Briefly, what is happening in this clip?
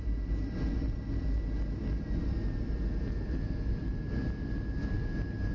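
Boeing 737 cabin noise on the approach: a steady low roar of the jet engines and airflow.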